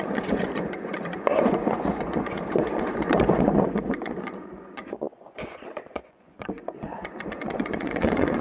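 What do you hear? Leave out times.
Mountain bike rattling and clattering as it rolls down a rocky dirt trail, with many sharp knocks.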